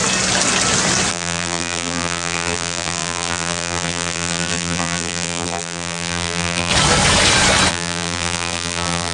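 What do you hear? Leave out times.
Water splashing and dripping off the paddles of a turning wooden water wheel into the river, a steady rainlike patter.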